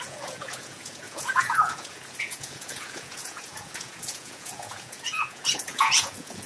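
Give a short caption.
Hailstones striking a wet concrete floor, a scatter of sharp irregular ticks over a hiss of falling rain and hail.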